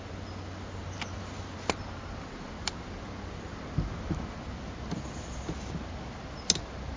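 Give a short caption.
Pieces of iron being handled and set down: scattered sharp clicks and a few soft knocks.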